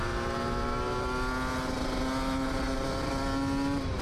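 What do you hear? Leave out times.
Two-stroke single-cylinder engine of a Yamaha RX-King 135 motorcycle running under way, heard from the rider's seat. The revs climb in long rising pulls and drop sharply at each gear change, several times, over a heavy rush of wind.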